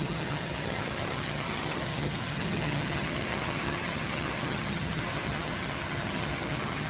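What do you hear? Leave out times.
Howick Falls, a tall waterfall plunging into its pool: a steady rush of falling water, with wind buffeting the microphone in uneven gusts.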